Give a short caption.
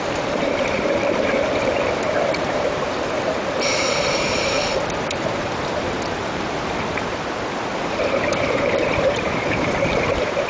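Scuba regulator breathing heard underwater.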